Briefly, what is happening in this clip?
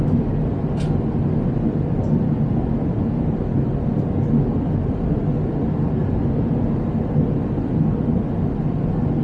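Airliner cabin noise at cruise, beside the wing's turbofan engine: a steady low rush of engine and airflow with a faint steady hum. A few faint ticks come through it.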